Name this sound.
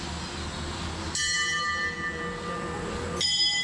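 temple bell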